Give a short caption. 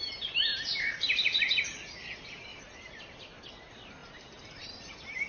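Songbirds singing in repeated bouts of high chirps and trills, with a quiet steady outdoor hiss in the gaps between.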